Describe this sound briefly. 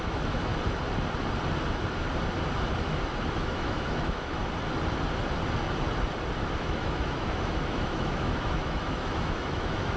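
Steady in-flight cockpit noise of a Cessna Citation Bravo business jet: the rush of air over the airframe blended with the even drone of its twin turbofan engines, with a faint steady whine above.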